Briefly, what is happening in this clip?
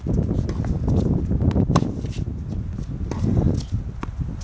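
Tennis racket striking the ball in a baseline rally.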